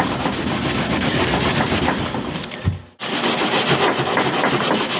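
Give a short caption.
Small piece of wet sandpaper rubbed by hand in quick back-and-forth strokes over wet gelcoat on a kayak hull, a rhythmic scratchy rasp.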